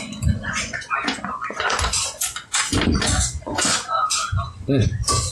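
Irregular metallic clicks and clinks from a folding bike multi-tool working a seatpost's saddle clamp as the saddle is loosened and taken off.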